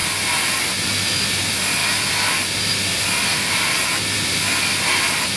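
Belt grinder running with a steady hiss over a low motor hum, the steel of an old file pressed against the belt in repeated grinding passes that swell and ease every second or so.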